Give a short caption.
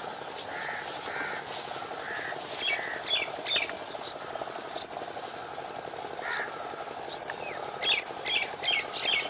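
Birds calling and chirping in the trees.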